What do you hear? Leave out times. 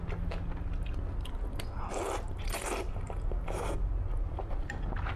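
A person eating close to a clip-on microphone: wet chewing and small mouth clicks, with several louder slurping and biting sounds, from noodle soup and braised fat pork.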